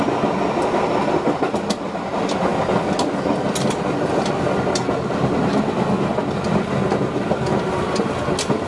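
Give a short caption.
Running sound of a JR West 223-series electric multiple unit motor car (KuMoHa 223-3009): a steady rumble of wheels and traction motors with scattered sharp rail clicks.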